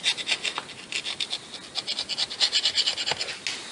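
Metal scraper blade scraping dirt and rust off the brake-line port face of an ABS hydraulic unit, in quick back-and-forth strokes, about six or seven a second, with short pauses. One sharp click comes near the end.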